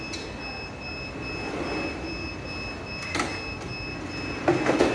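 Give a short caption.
Warehouse tote-handling robot's telescopic fork arm sliding a plastic tote off a conveyor onto its tray. The mechanism gives a steady high-pitched whine.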